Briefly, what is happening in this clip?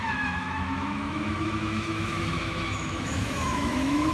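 Sports cars drifting in circles, their engines revving up and down constantly against continuous, wavering tyre squeal.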